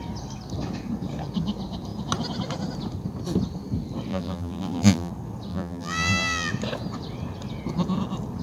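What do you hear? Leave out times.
Black goats bleating.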